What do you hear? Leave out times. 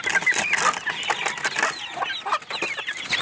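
Chickens clucking.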